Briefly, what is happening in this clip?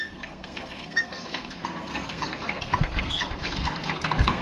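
A hand-cranked single-cylinder stationary diesel engine starts.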